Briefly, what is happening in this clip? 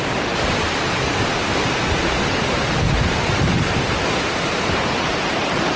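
Waterfall plunging into its pool, a steady rushing wash of falling water.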